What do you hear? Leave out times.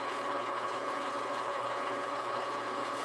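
Metal lathe switched on and running steadily, its motor and gearing giving a constant hum with a steady tone, while a lathe file is held on the spinning metal bushing to take the sharp edges off.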